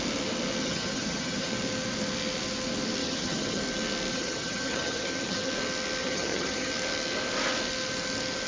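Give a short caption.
Cordless electric dog clipper running steadily as it shaves through a matted coat, a constant motor hum over a hissing buzz.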